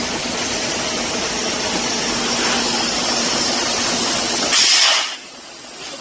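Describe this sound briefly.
Volvo semi-truck's diesel engine idling steadily.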